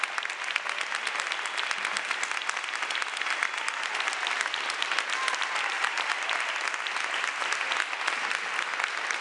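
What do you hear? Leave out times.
Audience applauding, dense clapping that holds at a steady level throughout.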